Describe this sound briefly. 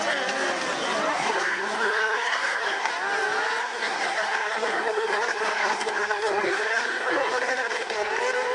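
Several crosscart engines of up to 600 cc racing together, each revving up and down so that their pitches rise, fall and overlap continuously.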